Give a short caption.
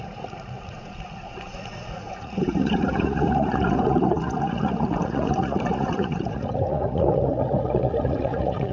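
Scuba divers' regulator exhaust bubbling and gurgling underwater in long bursts, each exhalation louder than the steady underwater hiss between them.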